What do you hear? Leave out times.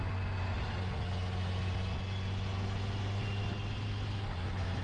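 BMW S 1000 XR's inline-four engine running at a steady cruise with road noise, its note holding a steady pitch and gradually getting louder.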